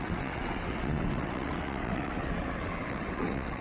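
Wind rumbling on the microphone over steady street traffic noise, an even low rush with no distinct events.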